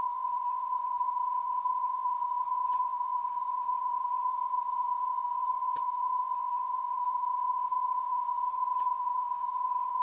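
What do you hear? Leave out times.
Steady, unbroken test tone.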